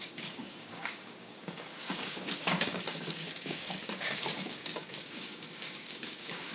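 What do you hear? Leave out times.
Italian greyhounds moving about and playing, with scattered scuffling and sharp clicks of claws and paws on the couch and floor.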